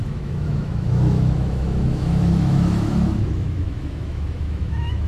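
A motor vehicle passing nearby: a low rumble that swells between about a half and three seconds in, then eases back. A brief high chirp sounds about four and a half seconds in.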